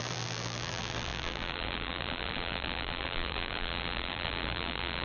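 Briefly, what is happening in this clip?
Steady rushing noise of wind and sea on an outdoor nest-cam microphone.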